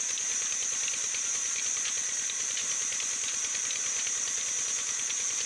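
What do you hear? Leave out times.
A belt-driven band sawmill running steadily while its blade rips lengthwise through a log. The drive engine keeps up a fast, even knock, with a constant high whine over it.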